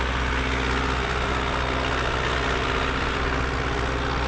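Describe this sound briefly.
Diesel tractor engines working under ploughing load. First a Bukh 452 diesel runs with an uneven, fluctuating level.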